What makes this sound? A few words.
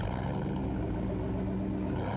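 truck engine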